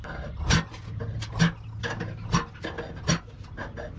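A ferrocerium rod is scraped hard against the ember notch on an 80CrV2 high-carbon steel camp knife. There are about five sharp scraping strikes roughly a second apart, with lighter scrapes between them, and the sparks are not yet lighting the tinder.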